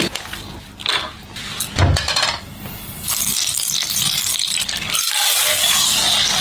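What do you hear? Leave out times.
Kitchen utensils clinking and scraping against a saucepan and a glass bowl as melted chocolate is stirred with a spatula and a chocolate mixture is whisked, with many sharp clinks.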